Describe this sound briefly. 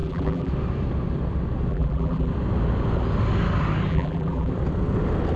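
Motorcycle ride through traffic: steady engine and road noise with wind on the microphone.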